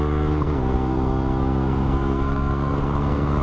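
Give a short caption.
Yamaha Sniper 155R's 155 cc single-cylinder engine running through an Akrapovic M1 exhaust while being ridden.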